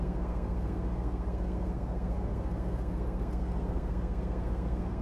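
Semi-truck's diesel engine droning steadily at highway speed, heard from inside the cab, with an even rush of road and tyre noise.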